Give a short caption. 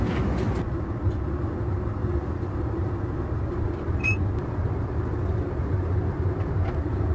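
Steady low cabin roar of an Airbus A321 in flight: engine and airflow noise heard inside the cabin.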